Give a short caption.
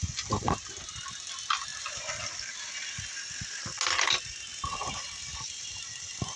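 Battery-powered Tomy Tomyville toy train running on plastic track: a steady high whir of its small motor and plastic gears.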